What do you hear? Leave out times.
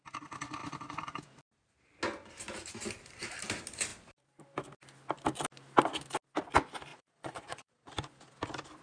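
Pickles and brine poured from a jar into a plastic container.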